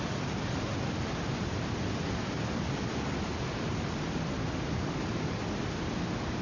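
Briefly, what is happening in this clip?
Waterfall pouring through a narrow rock gorge: a loud, steady rush of water.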